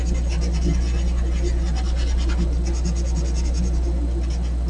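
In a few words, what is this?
pencil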